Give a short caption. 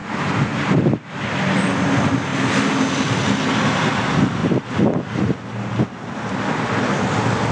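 Outdoor wind blowing across the microphone, with a steady low hum underneath and a few short gusty thumps.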